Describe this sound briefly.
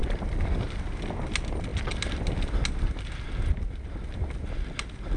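Mountain bike rattling and clicking over a rough grass trail, with steady wind rumble on the microphone.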